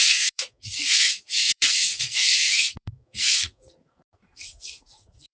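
A hand brushing across the craft surface in about five quick sweeps, wiping away stray strings of dried glue, followed by a few fainter strokes near the end.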